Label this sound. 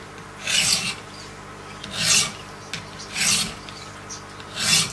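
knife sharpener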